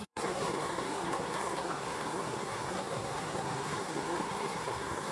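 Steady roar of a busy restaurant kitchen, with gas burners under large stock pots and electric fans running. The sound cuts out for an instant under half a second in.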